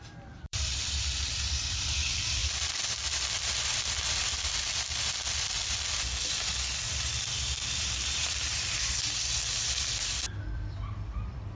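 Whole fish sizzling on a hot stovetop grill pan over medium-high heat, a steady frying hiss. It starts suddenly about half a second in, grows louder a couple of seconds later, and cuts off near the end.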